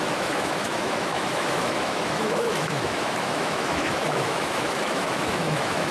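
Running water of a stream, a steady rushing hiss.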